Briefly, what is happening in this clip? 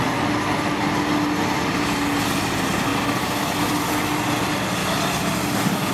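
CAT 992G wheel loader's V8 diesel engine running under load, its pitch wavering as it lifts and tips the bucket.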